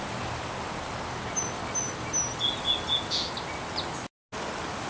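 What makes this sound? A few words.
ambient noise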